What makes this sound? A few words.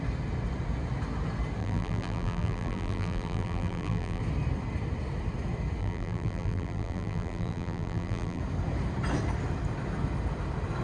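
train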